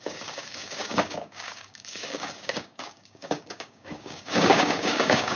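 Plastic-wrapped candies crinkling and rustling as they are pushed into a cardboard piñata. The rustling grows louder and denser about four and a half seconds in, as the piñata is tipped and the candy inside is shaken to mix it.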